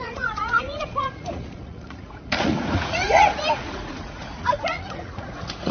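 Children's voices calling out over water splashing in a swimming pool, with an abrupt cut in the sound about two seconds in.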